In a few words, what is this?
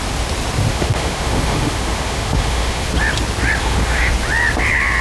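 goose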